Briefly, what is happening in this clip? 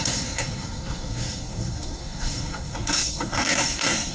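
Loose steel parts and hand tools clinking and clattering against the steel base plate of an ultrasonic welder as the welding fixture and its clamp bars are taken off by hand.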